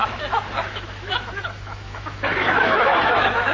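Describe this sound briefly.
Studio audience laughing. One wave of laughter dies away into scattered chuckles.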